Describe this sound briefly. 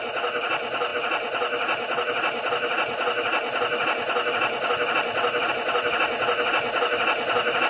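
Sound decoder of a Hornby A4 'Kingfisher' model steam locomotive, playing through the model's small speaker.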